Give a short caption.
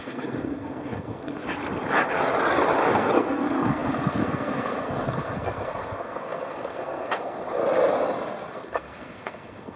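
Steady scraping hiss of travel over smooth lake ice, with wind on the microphone.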